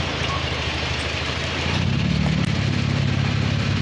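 A motor vehicle's engine running steadily, then louder and higher about two seconds in as it picks up revs, cutting off suddenly near the end.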